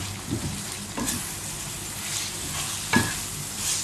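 Sliced onions sizzling in a tomato-masala gravy in a metal kadhai while a wooden spatula stirs and scrapes through them, with a few sharp knocks of the spatula against the pan.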